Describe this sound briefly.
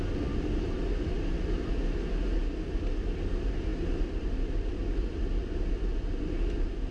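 Steady low rumble of a vehicle's engine and tyres, heard from inside the cab while driving on snow-covered roads.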